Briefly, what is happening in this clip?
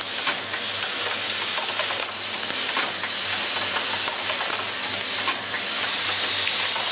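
Automatic assembly machine running, with its vibratory bowl feeder and pneumatic stations: a steady hiss over a low hum, with frequent short clicks of parts and actuators throughout.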